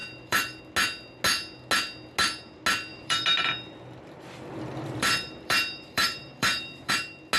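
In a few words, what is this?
anvil hammering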